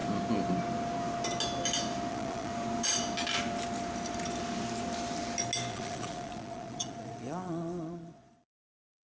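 Metal fork clinking and scraping against a ceramic plate, with about seven sharp clinks, over a steady background hum with a constant tone. The sound cuts off abruptly about eight and a half seconds in.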